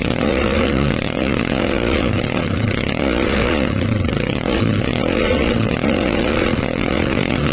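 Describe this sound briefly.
2011 Suzuki King Quad 750 ATV's single-cylinder four-stroke engine running hard under load.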